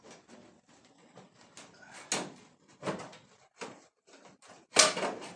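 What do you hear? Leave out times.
A thin strip of cut-off sheet steel being worked and pulled away from the quarter-panel seam by hand: irregular metallic clanks, scrapes and rattles with pauses between them.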